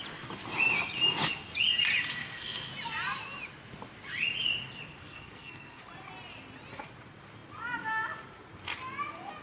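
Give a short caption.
Chickens calling and clucking in short, bending calls, over a faint, even chirping of insects.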